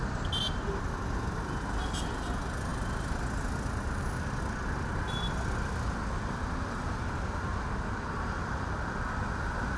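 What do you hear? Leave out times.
Street traffic.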